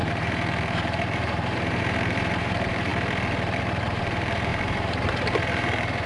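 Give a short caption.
Boat motor running steadily with an even hum, with a few light clicks over it.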